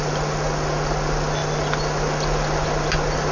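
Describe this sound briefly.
Steady low hum under an even hiss.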